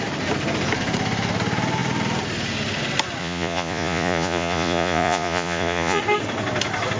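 Busy market din: a vehicle engine running, voices in the background, and a short horn toot about five and a half seconds in. A few sharp knocks of a heavy knife chopping fish on a wooden block come through now and then.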